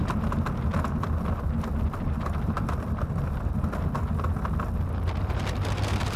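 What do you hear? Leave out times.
Aeronca Chief's engine running at low power with wind on the microphone as the taildragger comes down onto a grass runway.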